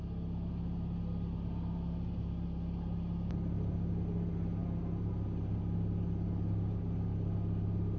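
A boat's motor running steadily at a constant pitch as the boat cruises.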